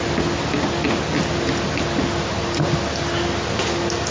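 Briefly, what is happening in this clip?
Scattered light clicks and taps of a screwdriver and fingers working on an LED TV's main board and its sheet-metal back panel.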